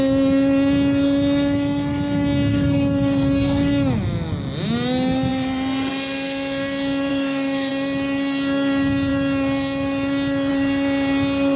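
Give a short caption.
Radio-controlled model hovercraft's motor and fan running at a steady high pitch.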